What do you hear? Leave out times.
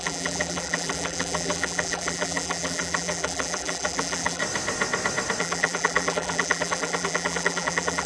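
A 3D internal crystal laser engraving machine running as it engraves inside a crystal block: a steady machine tone of several pitches with a rapid, even pulsing.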